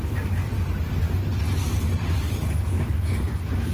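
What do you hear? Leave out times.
Norfolk Southern coal hopper cars rolling past: a steady low rumble of steel wheels on rail.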